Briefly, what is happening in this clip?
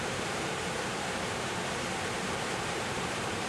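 Victoria Falls, a great waterfall on the Zambezi River in heavy flow: a constant, even rushing of falling water.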